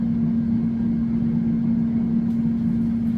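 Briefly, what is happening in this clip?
A kitchen appliance's motor humming steadily, with one low, even drone note over a soft rumble.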